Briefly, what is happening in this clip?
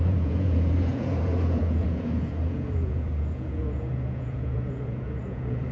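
A motor vehicle engine running steadily.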